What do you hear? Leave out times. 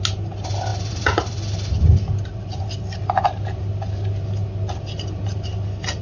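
Light clicks, taps and scrapes of a plastic food-chopper bowl and gloved hands as a chopped onion, parsley and spice mixture is scraped out onto minced veal.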